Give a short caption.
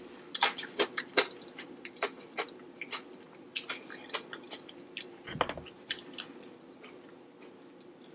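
Close-miked chewing and wet mouth smacks of a person eating: an irregular run of soft clicks and smacks.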